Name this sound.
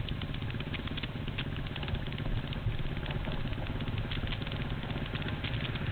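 dirt bike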